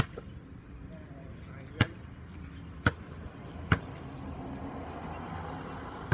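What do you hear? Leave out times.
Basketball bouncing on concrete during a one-on-one game, sharp single bounces at irregular intervals, with a faint voice or two in between.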